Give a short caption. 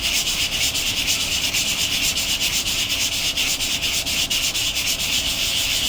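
A resin-printed part rubbed back and forth by hand on a perforated sanding disc backed by a flat aluminium plate: a steady, hissing scrape pulsing with quick, even strokes as the back face is lapped flat.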